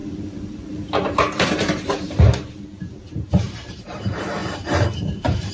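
Wire whisk beating a thick egg-yolk and flour batter in a ceramic bowl: irregular scraping and clicking strokes that start after about a second, with one sharp knock near the middle.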